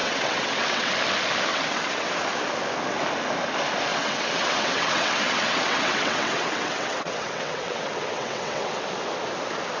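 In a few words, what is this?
sea waves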